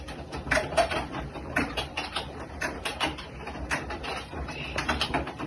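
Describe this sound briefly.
Bosch front-loading washing machine turning its drum through a wet load of laundry: faint, irregular clicks and knocks over a low rumble.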